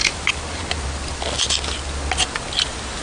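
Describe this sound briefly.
Knife blade carving shavings off a peeled wooden stick: short scraping cuts and clicks at irregular intervals, some in quick little clusters.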